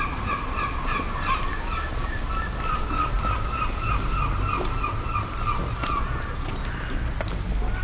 PORT DE PECHE AU REPOS Gamle Sørvågen, Sørvågen, Norvège - MOUETTES ET CLAPOTIS PORT DE PECHE
MOUETTES ET CLAPOTIS dans le port de Reine. Il est midi et tout est calme, pêcheurs, touristes et circulation.
Original record MixPré6II + DPA 4041 dans Cinela PIA2
Nordland, Norge, 18 August 2021